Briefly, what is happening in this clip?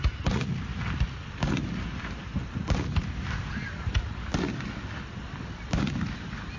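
Aerial firework shells bursting in a steady barrage.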